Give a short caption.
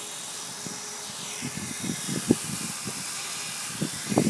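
E-flite Blade 450 electric RC helicopter hovering some way off: a steady whine from its motor and rotor, with a whoosh that sweeps up and down in pitch as it shifts about.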